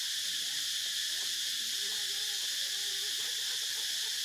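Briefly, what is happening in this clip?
Steady, unbroken chorus of insects in tropical forest, a dense high drone that holds constant throughout.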